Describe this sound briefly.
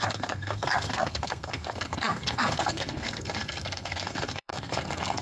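Muscovy ducks and chickens pecking and dabbling at feed in plastic dishes: a busy, irregular patter of beak taps and clicks.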